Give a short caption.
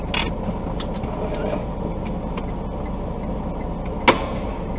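Stationary truck's engine idling steadily, heard from inside the cab.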